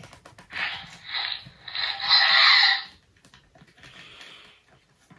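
A child making breathy, hissing roar noises with his mouth for a toy sea monster, in three bursts of about a second each; the middle one is the loudest.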